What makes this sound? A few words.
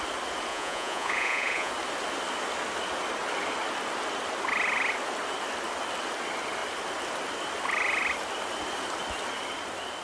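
frogs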